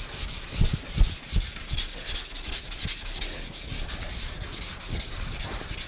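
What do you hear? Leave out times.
Hand sanding of a primed car fender with a sanding pad: rapid back-and-forth rubbing strokes making a dry, hissy scratching, working the primer and guide coat down.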